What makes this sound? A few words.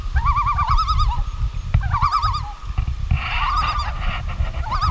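waterbird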